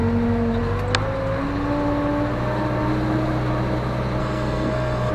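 Case 580K backhoe's four-cylinder diesel engine running, heard from inside the cab; its pitch rises about one and a half seconds in as the engine speeds up, then holds steady. A single brief click sounds a little past one second.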